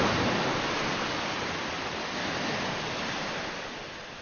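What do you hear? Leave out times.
Gentle sea waves breaking on a sandy, rocky beach and washing up the shore.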